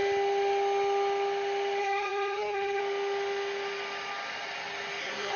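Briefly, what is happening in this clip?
CNC router spindle whining steadily as its small router bit carves relief grooves into wood, with the hiss of the cut under the whine.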